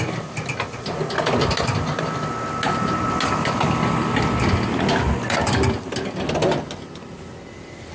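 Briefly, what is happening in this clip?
Metal cart with equipment rattling and clicking as it is wheeled over rough, uneven ground.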